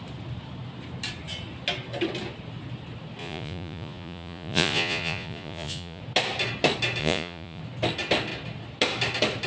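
Steady low background hum with irregular knocks and clattering, in bunches that come thickest from about four and a half to nine and a half seconds in.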